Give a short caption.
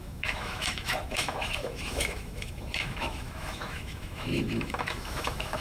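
Sport sunglasses being fitted to a road-cycling helmet by hand.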